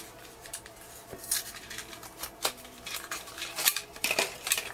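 Hard plastic clicks and clatters as a Puppy in My Pocket puppy carrier, a small plastic toy case, is handled and pried open by hand. The clicks come at irregular moments, a few sharper ones in the second half.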